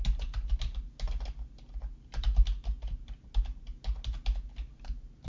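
Computer keyboard typing: a run of quick keystrokes, with a short pause about halfway.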